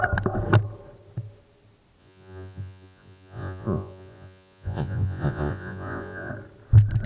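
Off-road motorcycle engine running at low revs, with bursts of throttle at the start and again about four and a half and six and a half seconds in, dropping nearly to idle between them.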